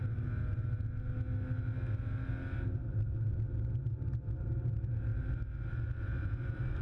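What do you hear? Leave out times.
BMW E36 328i's 2.8-litre straight-six engine heard from inside the cabin at race pace. It climbs through the revs and drops back at gear changes and lifts several times, over a heavy low drone.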